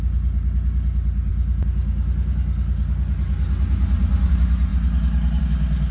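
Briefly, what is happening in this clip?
1982 Porsche 911 SC's air-cooled 3.0-litre flat-six starting.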